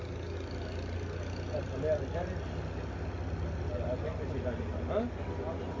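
A steady low mechanical drone with a fast, even pulse, an engine or motor running, with voices talking faintly in the background.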